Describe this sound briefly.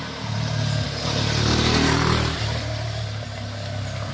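KTM RC 200's single-cylinder engine through an RC 390 BS4 stock full-system exhaust.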